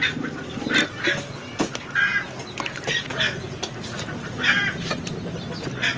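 Poultry calling in the background: short, nasal calls, one every half second to a second, with a few faint clicks over a low hiss.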